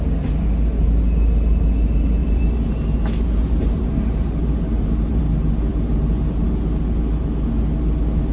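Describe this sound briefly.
Steady low hum and rumble of a CAF Urbos tram's onboard equipment, heard inside the standing tram, with a few faint clicks and knocks.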